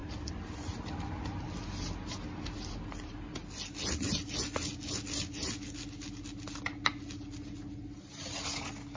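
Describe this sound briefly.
Scrapes, rubs and crinkles of wooden boards and a veneer sheet being handled and slid by hand, over a steady low hum.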